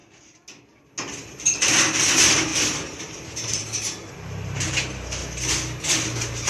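About a second and a half of near silence, then irregular clicking, scraping and rattling as Belgian Malinois puppies move about a wire pen with a plastic slatted floor.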